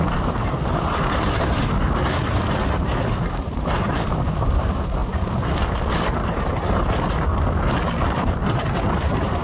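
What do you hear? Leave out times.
Loud, steady rush of a tornado's wind, deepest in the low end, buffeting the microphone, with faint scattered clicks.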